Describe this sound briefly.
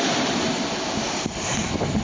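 Tobu 30000 series electric train pulling out, its VVVF inverter and traction motors whining in several tones that climb steadily in pitch as it accelerates, with the high inverter tone stepping up in jumps early on. The sound grows louder as the cars pass close by.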